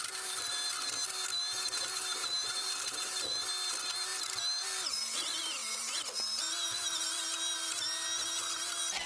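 JCB 3DX backhoe loader's engine and hydraulics running, heard from the operator's cab as a steady mechanical whine. Its pitch dips for about a second a little past the middle, then settles again.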